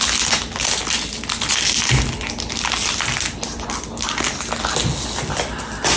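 Foil Pokémon booster-pack wrapper crinkling and tearing as it is ripped open by hand, a run of short sharp crackles.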